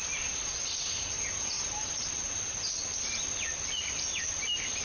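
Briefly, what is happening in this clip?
Steady high-pitched insect drone, with occasional short bird chirps scattered through it.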